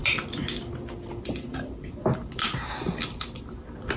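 Scattered quiet clicks and cracks of snow crab leg shells being broken and picked apart by hand.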